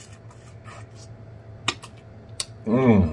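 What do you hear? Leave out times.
Wet lip-smacking and sucking clicks from eating braised oxtail off the bone by mouth.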